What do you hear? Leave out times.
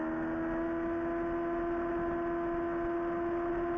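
Motorcycle engine heard from an onboard camera while riding, loud and continuous.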